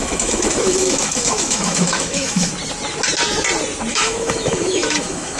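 Domestic pigeons cooing in low, rolling calls. A few sharp clicks come a little past halfway, louder than the cooing.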